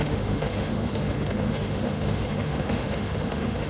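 Black figs simmering in sugar syrup in a pot, a faint steady bubbling of fig jam on the boil.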